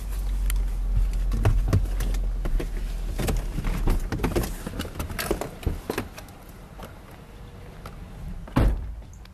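Clicks and handling noise as a pickup truck's door is opened and someone climbs out, then the door is shut with one loud thunk about eight and a half seconds in.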